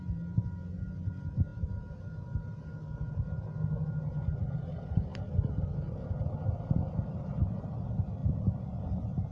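Hi-rail pickup truck running along the railroad track, its engine and wheels giving a low rumble with irregular thumps. A grade-crossing signal's steady ringing tones sound in the first half and stop about five seconds in, and there is one sharp click near the middle.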